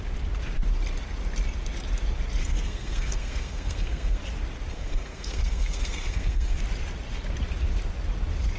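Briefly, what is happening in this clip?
Lake water lapping and trickling among shoreline rocks, under a low rumble.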